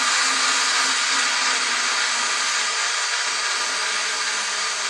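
The Hasbro Vintage Collection AT-AT toy's winch sound feature, set off by pressing on top of the model: a loud, steady hissing whir, a weird sound.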